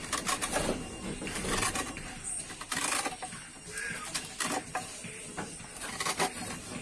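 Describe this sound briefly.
Knife carving a hole into the wall of a green bamboo tube: irregular clicking and scraping cuts.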